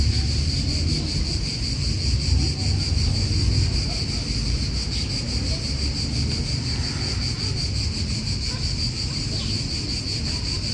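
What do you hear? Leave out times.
Steady, high-pitched chorus of insects droning without a break, over a low rumble of wind on the microphone.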